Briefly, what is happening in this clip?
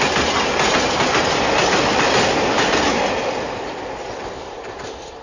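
Freight train of empty sulfuric-acid tank wagons rolling past, wheels clicking over the rail joints. The sound fades as the last wagon goes by.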